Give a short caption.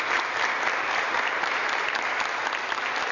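An audience applauding in a hall: steady clapping from many hands.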